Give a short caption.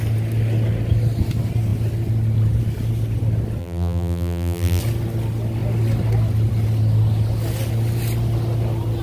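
Outboard motor of a wooden fishing canoe running at a steady speed with an even, unchanging hum, with water splashing against the hull now and then.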